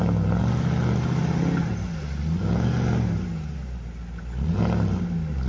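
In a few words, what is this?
car engine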